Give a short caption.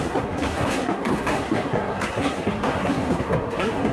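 Toy train running along its track: a dense, steady rattling clatter of rapid fine clicks, like wheels on rails.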